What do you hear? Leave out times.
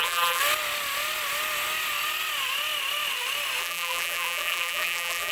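Hammer drill boring into the wall in hammer mode.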